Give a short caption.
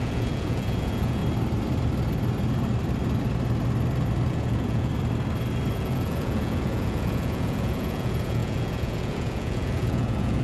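Helicopter engine and rotor noise heard from inside the cabin in flight: a steady low drone with faint steady higher tones, unchanging throughout.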